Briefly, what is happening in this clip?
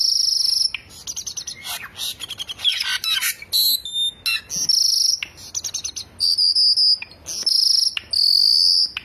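Caged cucak songbirds (cucak jenggot, cucak cungkok and cucak keling) singing: loud, high-pitched whistled phrases and chirps in short runs with brief pauses between them.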